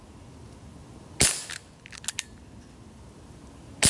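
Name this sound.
air pistol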